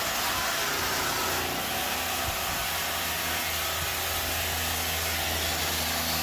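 Machinery running steadily: a low hum under a loud hiss, cut off suddenly at the very end.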